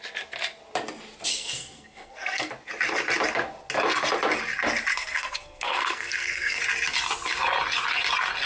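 A metal fork stirring a thick barbecue sauce marinade in a plastic bowl, clicking and scraping against the bowl. It starts as a few separate clicks and turns into quick, continuous stirring from about two and a half seconds in.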